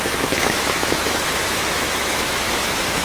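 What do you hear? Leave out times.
Heavy rain pouring steadily onto dense jungle foliage, an even hiss throughout.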